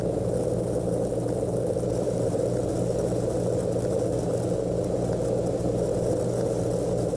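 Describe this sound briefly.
Steady room tone: a constant low hum with a faint hiss, unchanging, with no distinct events.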